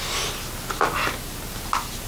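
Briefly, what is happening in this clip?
Hands handling a cardboard watch box and its foam insert: a few sharp taps and knocks with brief rustling.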